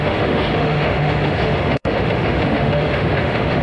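Heavy machinery running with a steady low hum and a fast, even clatter, as from mine processing equipment. The sound cuts out for an instant about halfway through.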